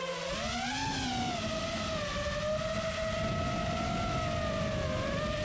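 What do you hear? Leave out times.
5-inch FPV quadcopter on a 6S battery in flight.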